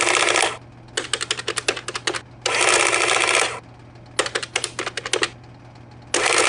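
Rapid mechanical clicking in five bursts of about a second each, with short pauses between, over a faint steady low hum.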